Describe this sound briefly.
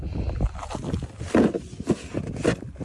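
A toy boat's cardboard box and clear plastic packaging tray being handled and opened: scraping, crackling plastic and sharp clicks.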